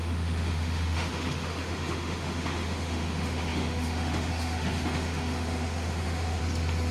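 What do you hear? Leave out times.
Hydraulic excavator's diesel engine running steadily while it works.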